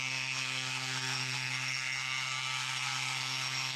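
Cordless drill running steadily at constant speed, spinning a screw-in tent peg (Easy Drill Peg) clockwise through a 13 mm socket into crushed-stone gravel. The peg goes in very easily, and the drill stops abruptly near the end as the peg seats.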